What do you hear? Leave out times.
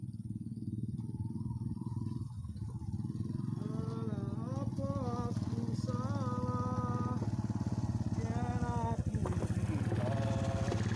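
Underbone motorcycle engine running as the bike rides closer, growing steadily louder.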